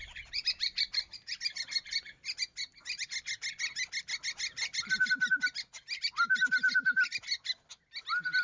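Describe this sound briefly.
Yellow-vented bulbul calling.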